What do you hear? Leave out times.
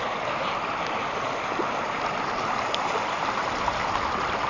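Fast-flowing heavy-rain runoff rushing and splashing along a shallow channel across a flooded lawn, a steady water noise.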